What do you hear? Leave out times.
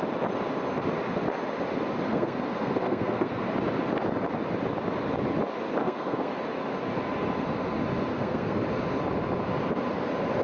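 Boeing 777X's twin GE9X turbofans, loud and steady as the airliner flies a display pass overhead.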